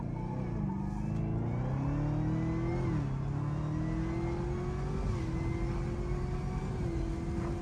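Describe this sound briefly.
Supercharged 6.2-litre V8 of a Chevrolet Camaro ZL1 at full throttle, heard from inside the cabin.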